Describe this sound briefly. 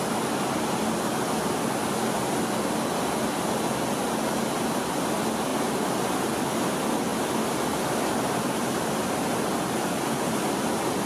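Rice-mill machinery running with a steady rushing noise and a faint hum, as milled rice grains stream down a chute.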